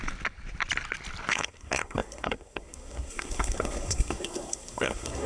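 Water splashing and sloshing around a GoPro at the sea surface, with sharp knocks of water against the housing. A little over halfway through, the camera goes under and the sound turns muffled and low, with a few faint clicks.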